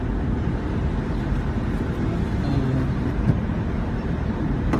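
Car engine idling, heard from inside the cabin as a steady low rumble, with one sharp click about three seconds in and a few more clicks near the end.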